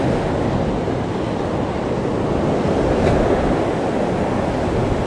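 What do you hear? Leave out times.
Sea waves breaking and washing over a rocky shoreline.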